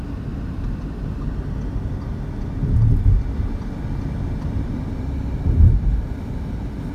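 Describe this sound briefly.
Steady low road rumble inside a moving car's cabin.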